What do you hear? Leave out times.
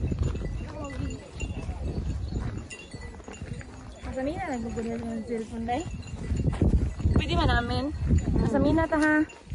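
A low rumble on the phone's microphone during a walk.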